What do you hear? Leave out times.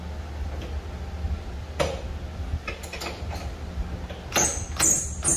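Metal clicks and clanks of hand tools working on a car's front suspension.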